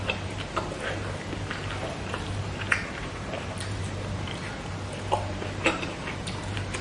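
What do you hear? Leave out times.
Close-up chewing and mouth sounds of a person eating roast pork (BPK) in a blood-and-chili sauce by hand, with many small irregular clicks throughout.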